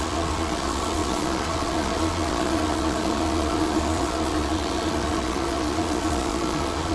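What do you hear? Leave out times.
Steady machine hum from a ventilation blower and welding equipment during TIG welding of alloy steel pipe: a constant droning tone with faint short hisses now and then.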